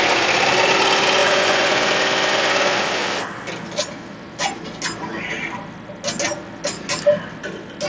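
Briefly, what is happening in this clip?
Melco 16-needle commercial embroidery machine stitching out a patch at speed (about 1100 stitches a minute), faint and steady.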